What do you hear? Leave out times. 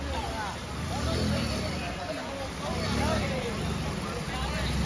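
Several people talking over the running engines of motor scooters moving through floodwater.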